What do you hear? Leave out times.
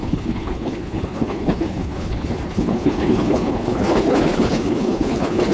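Inside a passenger train car running at moderate speed: a steady rumble of wheels on the rails with clickety-clack over the rail joints.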